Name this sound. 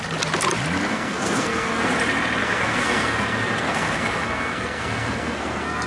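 boat motor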